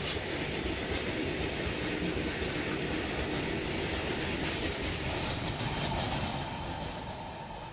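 Goods train of covered freight wagons rolling past close by, its wheels rumbling and clattering over the rail joints. The end of the train passes about six and a half seconds in and the rumble fades steadily as it moves away.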